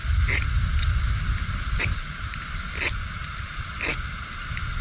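Ferro rod scraped with its striker about once a second, each a short rasping strike throwing sparks, over a steady hiss: trying to light a gas camping stove by spark because the lighter has stopped sparking.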